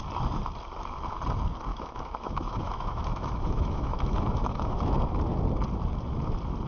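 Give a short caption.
Giant Reign mountain bike descending a dirt trail at speed: heavy wind buffeting on the camera microphone over the tyres rolling on dirt and stones, with scattered clicks and knocks from the bike.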